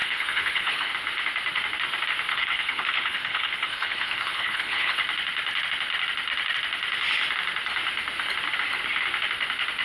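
Schacht Sidekick treadle spinning wheel running steadily while plying yarn: a fast, even run of light mechanical ticks with a soft hiss.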